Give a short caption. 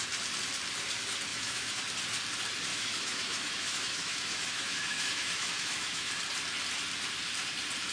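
N-scale model trains running through the staging yard and helix.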